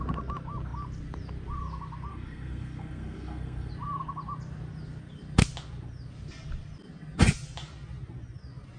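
Two sharp cracks of a rubber-band slingshot being shot, about two seconds apart. Before them, a zebra dove coos in short repeated phrases while small birds chirp faintly.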